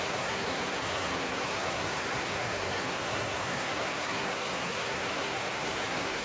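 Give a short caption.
Rain falling steadily on a street and rooftops: a dense, even hiss that does not change.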